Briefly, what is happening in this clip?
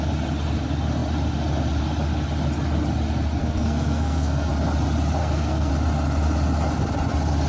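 Caterpillar 120K motor grader's six-cylinder diesel engine running steadily under load, slowly growing louder as it comes closer.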